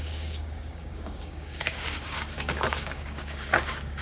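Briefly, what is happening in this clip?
Paper sticker sheets rustling and crinkling as they are handled, with a few sharp ticks.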